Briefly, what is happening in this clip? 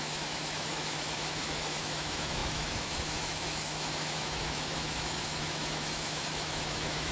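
Heavy farm machinery running steadily: a constant low engine hum under a loud mechanical hiss.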